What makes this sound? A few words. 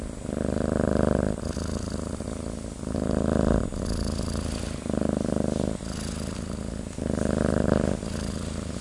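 cat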